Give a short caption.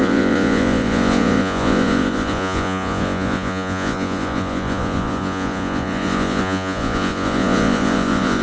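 Dirt bike engine running on a rough, rocky trail, its pitch rising and falling again and again with the throttle, over a constant rushing noise.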